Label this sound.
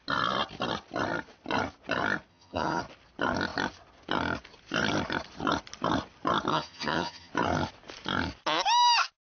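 pig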